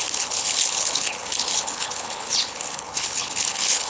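Strawberry leaves and stems being pulled and snapped off a plant by hand: a run of crackling, rustling clicks.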